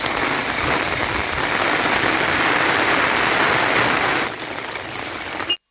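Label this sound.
rain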